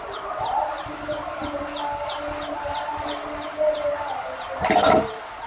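A small bird chirps over and over, about three short, high, falling chirps a second. About four and a half seconds in there is a brief scraping clatter of a spoon against a steel plate.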